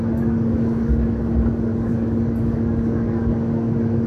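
Hong Kong Light Rail Phase III car, heard from inside the cabin: a steady electrical hum over a low, uneven rumble from the running gear.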